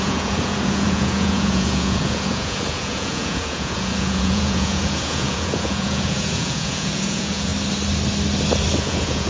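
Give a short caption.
O&K RH 8.5 tracked excavator's six-cylinder Deutz diesel engine running while the boom and demolition pulverizer are worked, its low engine note swelling and easing several times.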